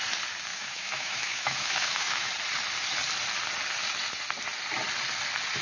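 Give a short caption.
Pieces of dried, salted milkfish (daing na bangus) sizzling steadily in hot oil in a frying pan, with a few short scrapes and taps of a spatula as the pieces are moved.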